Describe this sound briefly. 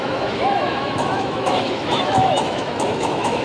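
Football stadium sound on a match broadcast: short shouted calls from players on the pitch over a steady background murmur.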